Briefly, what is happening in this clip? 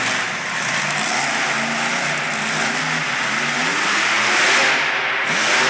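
Raminator monster truck's engine revving hard, its pitch climbing and dropping again and again.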